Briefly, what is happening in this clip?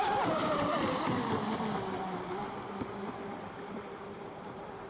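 Radio-controlled catamaran boat running on the water, its motor tone rising and falling in pitch and loudness as it makes passes.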